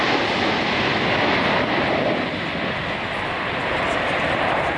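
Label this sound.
jet aircraft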